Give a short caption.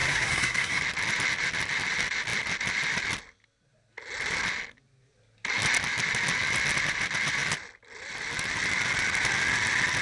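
Electric motor and gears of a radio-controlled Mini car whining in bursts as it is driven, heard close up from the camera mounted on the car.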